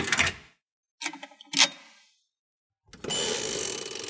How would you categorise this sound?
Sound effects > Other mechanisms, engines, machines